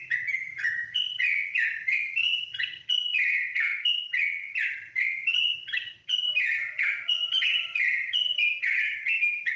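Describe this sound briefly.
Yellow-vented bulbul (trucukan) singing: rapid runs of loud, bubbly chirping notes, each note falling in pitch, broken by three short pauses.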